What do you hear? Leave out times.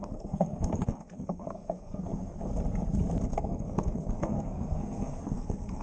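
Mountain bike descending a rough forest singletrack: continuous clatter and rattle of the bike and tyres over roots, rocks and leaf litter, with the rear freewheel ticking as it coasts.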